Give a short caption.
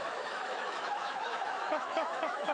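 Studio audience laughing, many voices at once, holding steady.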